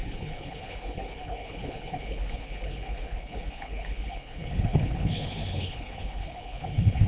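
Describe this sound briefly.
Scuba diver breathing through a regulator underwater: a short hiss on each inhale and a low bubbling rumble of exhaled bubbles, repeating over several breaths. A steady low rumble of water on the waterproof camera housing runs underneath.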